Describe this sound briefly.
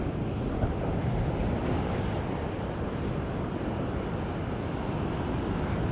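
Rough surf breaking and washing over shore rocks, with wind buffeting the microphone.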